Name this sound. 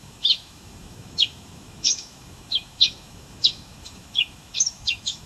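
sparrow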